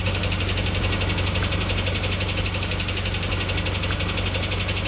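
Toyota van's petrol engine, converted to run on hydrogen, idling steadily at the tailpipe.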